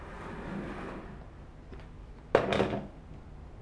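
Rotary cutter rolling through several folded layers of cotton sheet along a metal straight edge, a faint scraping hiss for about a second. About two and a half seconds in, one sharp clatter as the cutter is set down on the glass cutting board.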